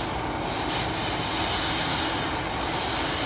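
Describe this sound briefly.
Diesel freight train moving slowly through a yard: the locomotive's diesel engine runs steadily while the tank wagons roll along the track.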